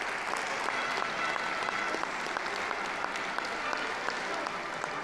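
Audience applauding, with sharp single claps standing out in an even beat of about three a second.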